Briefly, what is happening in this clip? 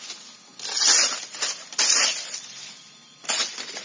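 Dry banana leaves and stalks being torn and pulled by hand.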